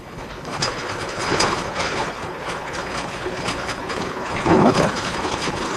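Engine and road noise inside a moving motorhome's cabin, a steady rumble and hiss that grows louder about half a second in. A short, louder sound stands out about four and a half seconds in.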